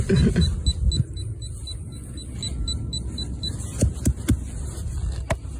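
Metal-detecting pinpointer beeping in a fast, even string of short high pips, about five a second, that stops about four seconds in; the owner thinks the pinpointer is failing. A few sharp clicks follow as the hole is worked, over a low wind rumble on the microphone.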